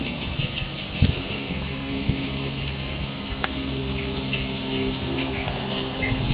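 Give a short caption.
Small birds chirping again and again in quick short notes.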